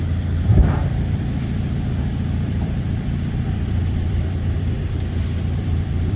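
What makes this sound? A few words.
engine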